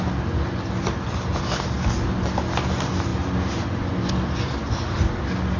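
Paper pages of a K-pop album photobook being turned and handled: scattered short, crisp rustles and page flicks over a steady low hum.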